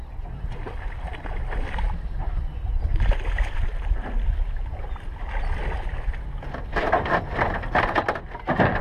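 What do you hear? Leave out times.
Wind buffeting the microphone and water sloshing against a small boat's hull.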